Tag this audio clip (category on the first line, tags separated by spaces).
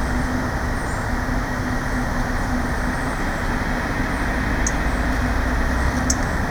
Soundscapes > Nature
alice-holt-forest data-to-sound Dendrophone natural-soundscape raspberry-pi soundscape